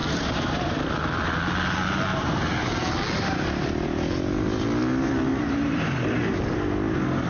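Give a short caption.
Motocross bike engine heard close up from the rider's helmet, revving up and dropping back over and over as the bike accelerates along the straights and backs off into the turns.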